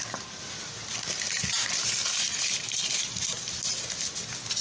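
A foil-lined paper packet being crumpled by hand: a dense crackling with many small clicks, starting about a second in and easing off near the four-second mark.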